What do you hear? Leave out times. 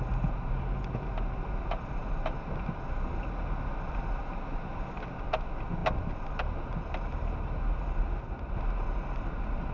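Car driving slowly over a rough dirt and gravel road, heard from inside the cabin: a steady rumble of engine and tyres, with a few sharp clicks and knocks from stones and the bumpy surface.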